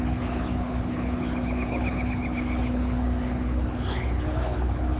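A steady mechanical hum with low rumble underneath, over which a bird gives one rapid trill about one and a half seconds in and a short rising chirp near the end.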